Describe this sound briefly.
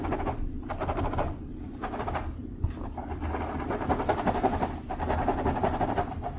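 Fingertips scratching and rubbing through long hair close to the microphone, a crackly rustle.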